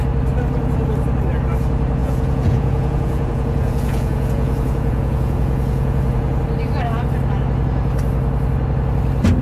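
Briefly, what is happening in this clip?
A tour boat's engine running steadily with a low hum.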